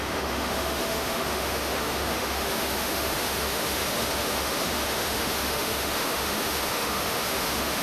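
Steady rushing of a motorboat's churning propeller wake at the stern, over the low, even drone of its engine.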